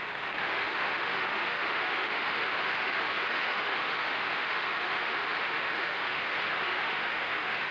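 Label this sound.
audience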